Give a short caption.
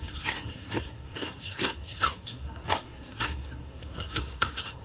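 Hard clear ice being bitten and crunched between the teeth.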